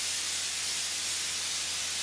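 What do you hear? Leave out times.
High-pressure dry ice blasting nozzle hissing loudly and without a break as it strips old paint from a ceiling, over a steady low hum.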